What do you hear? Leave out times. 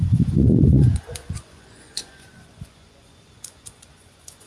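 Small clicks and scrapes of a plastic two-pin mains plug and a screwdriver being handled while the plug is reassembled on a power cord.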